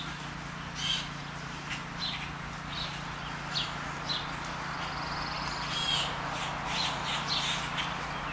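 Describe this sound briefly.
Blue jays calling, short harsh calls repeated on and off over a steady low hum.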